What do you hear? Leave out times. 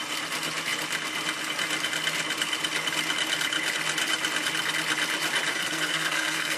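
Bench drill press motor starting and the bit drilling into a metal bar, running steadily.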